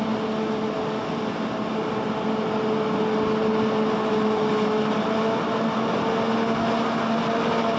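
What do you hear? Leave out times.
Claas Jaguar 970 self-propelled forage harvester with an Orbis 750 header chopping standing maize and blowing it into a tractor-drawn trailer running alongside: a steady, even-pitched machine hum that grows steadily louder as the machines approach.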